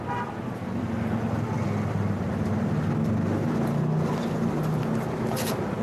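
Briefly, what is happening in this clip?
Low, steady rumble of a motor vehicle engine running.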